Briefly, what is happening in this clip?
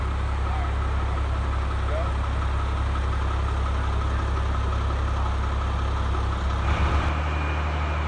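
Steady, loud low hum of an idling vehicle engine.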